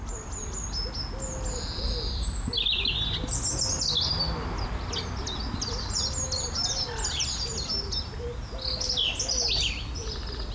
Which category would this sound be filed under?
Soundscapes > Urban